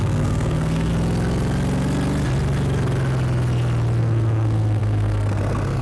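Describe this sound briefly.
Stock car's V8 engine running hard at speed, heard from inside the cockpit.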